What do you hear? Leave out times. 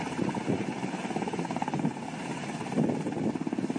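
UH-60 Black Hawk-type helicopter running close by, its rotor and turbine making a steady, loud rushing noise.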